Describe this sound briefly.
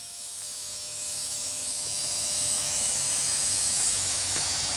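Corded electric shaver buzzing steadily as it is run over a man's face.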